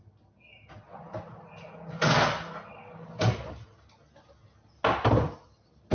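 An oven door opened with a clunk, then a metal baking tray of roast vegetables pulled out and set down on the cooktop with two knocks near the end.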